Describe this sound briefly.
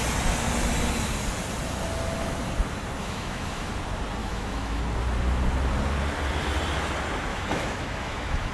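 Road traffic: cars driving past on a busy city street, with a steady low rumble and engine notes coming and going.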